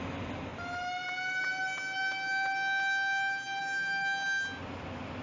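A warning horn sounds for about four seconds, one high steady tone that rises slightly in pitch, over a steady background rush.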